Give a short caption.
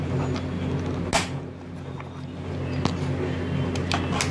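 Plastic miniature circuit breakers handled by hand against their cardboard boxes: light clicks and taps.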